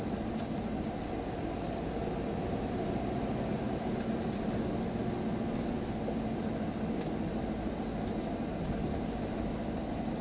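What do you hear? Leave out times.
Car driving at steady speed, heard from inside the cabin: a continuous low drone of engine and tyre noise.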